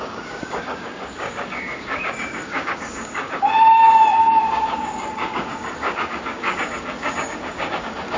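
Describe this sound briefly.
Steam tank locomotive working a train, its exhaust chuffing in a regular beat.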